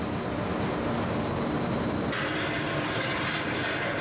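Industrial plant machinery running: a steady, continuous mechanical din. About two seconds in it changes to a brighter, harsher noise, as at the shot of a conveyor carrying crushed rock.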